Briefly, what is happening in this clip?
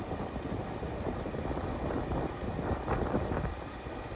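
Honda Super Cub 90's small single-cylinder four-stroke engine running steadily while the motorbike rides along, with wind buffeting the microphone over it.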